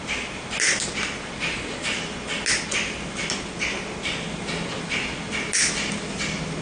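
Diagonal cutting pliers snipping the ends of a mouse cable's thin soldered wires: three sharp snips, a couple of seconds apart, with faint ticks of the jaws being repositioned in between.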